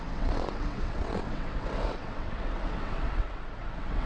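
Steady road and wind noise from a moving vehicle on the road, a continuous low rumble with wind on the microphone.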